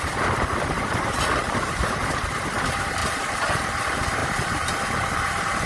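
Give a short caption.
A self-loading concrete mixer's engine running steadily while its drum discharges concrete down the chute. A steady whine comes and goes over it, with a few short knocks.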